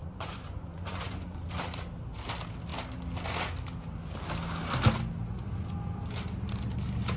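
Thin plastic sheeting crinkling and crackling in irregular bursts as it is stepped on and a wheel and tyre are carried over it, with one sharp knock about five seconds in.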